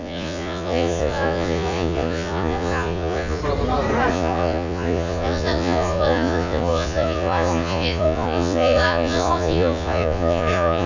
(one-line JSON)
{"title": "Pinhão, Estacao, Portugal - Estacao ferroviaria do Pinaho", "date": "2010-07-20 11:30:00", "description": "Estacao ferroviaria do Pinhao, Portugal. Mapa Sonoro do rio Douro. Pinhao railway station. Douro, Portugal. Douro River Sound Map", "latitude": "41.19", "longitude": "-7.54", "altitude": "87", "timezone": "Europe/Lisbon"}